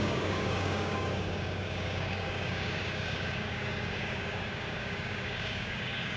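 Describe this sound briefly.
Boeing 777 freighter's twin GE90 turbofan engines running as the jet moves along the runway at night: a steady jet rumble with a low hum and a whine.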